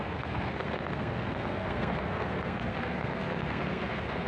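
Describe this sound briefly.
Heavy tropical rain pouring steadily, a dense even hiss of drops with no let-up.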